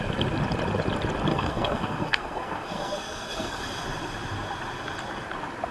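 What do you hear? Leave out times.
Underwater ambience.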